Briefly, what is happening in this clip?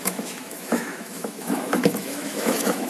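Paper stick puppets being handled on a small puppet stage: scattered light taps and rustles.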